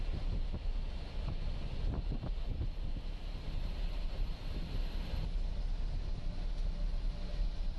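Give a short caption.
Cabin noise inside a non-AC intercity bus at highway speed: a steady low engine and road rumble with a rushing wind hiss.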